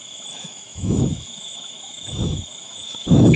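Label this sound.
crickets, water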